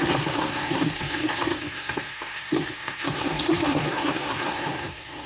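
Kitchen tap running steadily into a plastic basin of water while wild fennel is swished through it and lifted out by hand, with small splashes and drips.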